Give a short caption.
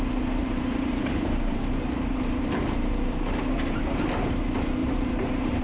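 Garbage truck engine running steadily as the truck drives.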